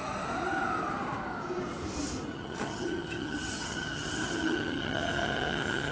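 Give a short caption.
JR East E233-series electric train starting to pull out of the platform.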